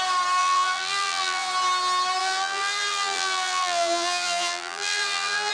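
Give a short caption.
Trimmer router with a straight cutter taking a first, half-depth pass (about 4 mm of an 8 mm rebate) through the chipboard side of a melamine-faced kitchen carcass: a high motor whine whose pitch wavers as the bit cuts.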